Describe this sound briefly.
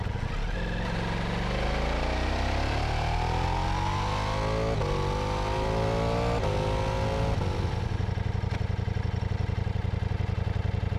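Ducati Diavel V4's V4 engine accelerating hard, its pitch climbing through several quick upshifts.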